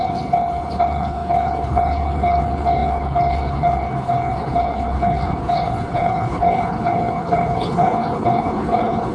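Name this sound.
crossing bell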